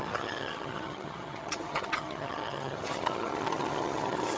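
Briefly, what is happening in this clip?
A vehicle running, a steady rushing noise.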